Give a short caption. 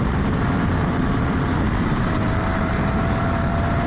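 Sport bike engine accelerating.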